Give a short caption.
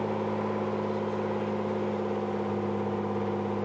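Single piston engine and propeller of a 1948 Ryan Navion droning steadily, heard inside the cabin on final approach.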